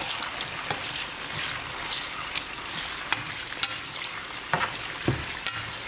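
Chicken breast pieces and sliced onions sizzling in hot oil in a nonstick frying pan as a spoon stirs them. The spoon knocks and scrapes against the pan a few times, mostly in the second half.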